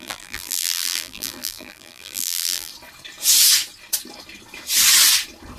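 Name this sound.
water splashing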